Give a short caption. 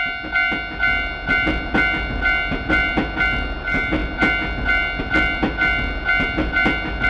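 Japanese railway level-crossing warning bell ringing with rapid, evenly repeated "kan-kan" strikes, over the rumble and wheel clatter of trains passing through the crossing.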